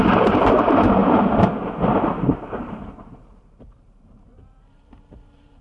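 A close thunderclap: a sudden loud crackling crash about a quarter of half a second in that rumbles on for a couple of seconds and fades out by about three and a half seconds in.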